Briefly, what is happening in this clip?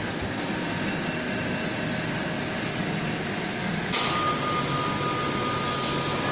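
Class 390 Pendolino electric train moving past along the platform: a steady electric whine over wheel and rail noise.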